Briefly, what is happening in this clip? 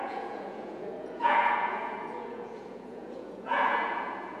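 A dog barking.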